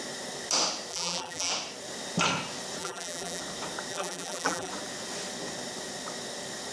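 Hammer striking the metal housing of a Sno-Way snow plow's DC motor to knock it apart during disassembly. There are four sharp metal knocks in quick succession starting about half a second in, then a single lighter knock a little past the middle.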